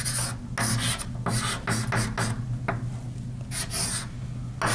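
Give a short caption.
Writing on a lecture board: irregular taps and short scratchy strokes as an equation is written out, over a steady low hum.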